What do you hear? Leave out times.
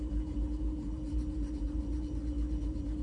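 Green wax crayon rubbing and scratching on colouring-book paper as a leaf is filled in, over a steady low hum.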